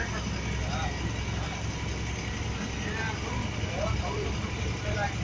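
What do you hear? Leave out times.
Passenger bus engine running and road rumble heard from inside the cabin.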